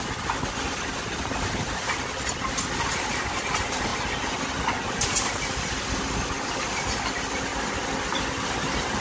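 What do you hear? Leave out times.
CAT 426F backhoe loader's diesel engine running steadily as the backhoe arm works.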